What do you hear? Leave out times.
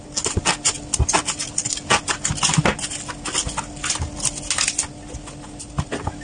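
Raw cauliflower florets being snapped off the stalk by hand.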